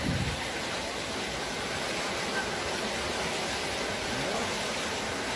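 Floodwater rushing down a street as a steady, even rush of water, cut off suddenly near the end.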